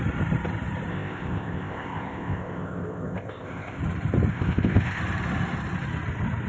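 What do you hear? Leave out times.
Motorcycle engine running at a steady pace while riding, with a noisy rush of wind over it.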